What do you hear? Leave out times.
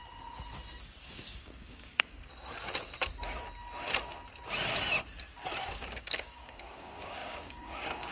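Radio-controlled scale crawler trucks driving: small electric motor and gear whine with many clicks and scrapes of tyres and chassis over the ground.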